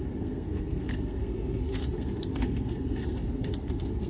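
A car idling, heard from inside the cabin as a steady low rumble, with scattered light clicks of fingernails tapping on a phone screen.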